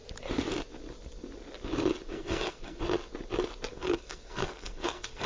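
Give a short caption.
Matcha-powdered ice block being bitten and chewed close to the microphone: a dense run of crunches and crumbly chewing, with a faint steady hum underneath.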